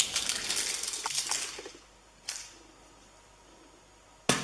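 Crinkling and clicking of a pink plastic toy capsule and its wrapping being worked open by hand. The sound goes quiet about two seconds in, with one click, then a sharp snap near the end as the capsule comes open.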